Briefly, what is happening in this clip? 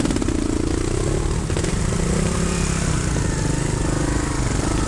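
Trials motorcycle engine heard close up from the bike itself, its pitch rising and falling again and again with the throttle as it picks its way up a rocky trail, with a few short knocks along the way.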